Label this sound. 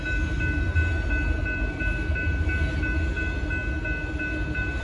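train horn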